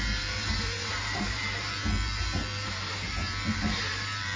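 Corded electric hair clippers running with a steady buzz as they cut a boy's short hair.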